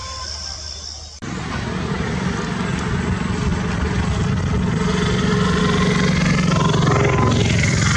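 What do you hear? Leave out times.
Outdoor background with a few faint bird chirps.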